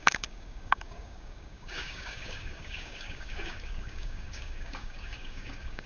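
Water sloshing and trickling around an action camera held at the surface of a cave pool, with a few sharp clicks about half a second and a second in, then a steady wash of water from about two seconds on.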